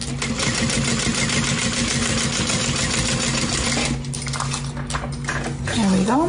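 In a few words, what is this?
sewing machine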